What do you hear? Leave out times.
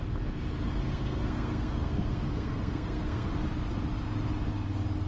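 A motor vehicle's engine running steadily under road and wind noise.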